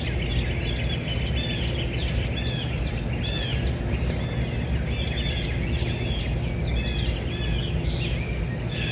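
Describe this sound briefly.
Small songbirds chirping busily, many short calls overlapping, over a steady low hum. A few short, sharp high chirps stand out.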